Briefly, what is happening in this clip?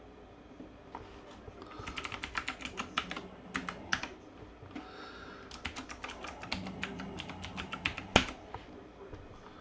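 Typing on a computer keyboard in quick runs of keystrokes, entering a username and password into a login prompt.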